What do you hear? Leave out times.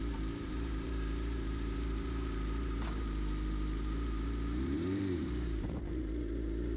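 Sportbike engine idling steadily.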